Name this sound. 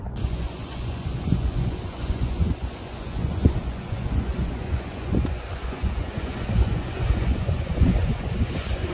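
wind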